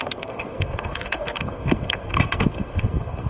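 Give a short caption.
A 1:18 scale model Ferrari creaking and cracking under a person's weight as sneakers stand on its roof, giving irregular sharp clicks and snaps.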